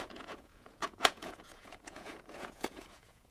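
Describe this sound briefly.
Thin polypropylene LuvALamps lampshade pieces rustling and crinkling as they are bent and their tabs pushed together, with a series of sharp plastic clicks.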